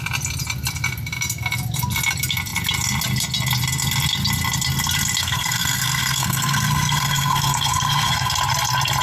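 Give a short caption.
Liquid pouring steadily from a tipped glass beaker through a glass funnel into a large glass Erlenmeyer flask, the stream splashing continuously as it fills. This is the spent solution being decanted off the settled precipitated gold powder.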